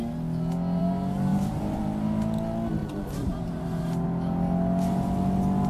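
A Nissan 350Z's V6 engine, heard from inside the cabin through a cat-back dual exhaust, pulling hard under acceleration. Its pitch rises steadily, drops briefly about two and a half seconds in, then climbs again as the revs build toward 6,000 rpm.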